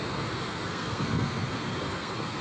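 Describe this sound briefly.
Steady rushing of floodwater discharging through a dam spillway's open gates and crashing into the river below.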